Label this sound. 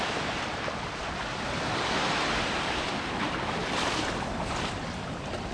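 ocean waves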